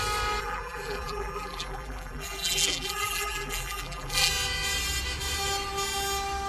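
Several car horns honking in celebration, long blasts of different pitches overlapping one another, over passing traffic.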